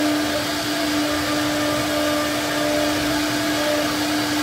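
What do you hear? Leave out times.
CNC router spindle running steadily as it carves a relief pattern into a wooden panel. It gives a constant pitched hum over a hiss, with short higher tones coming and going.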